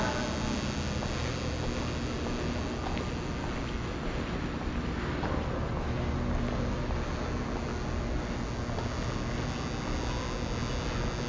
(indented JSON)
{
  "title": "Dragon City Mall, Calgary, AB, Canada - Dragon City",
  "date": "2015-12-08",
  "latitude": "51.05",
  "longitude": "-114.06",
  "altitude": "1062",
  "timezone": "America/Edmonton"
}